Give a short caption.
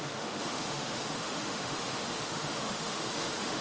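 Siklawa mountain waterfall, a steady unbroken rush of water cascading down a rocky cliff.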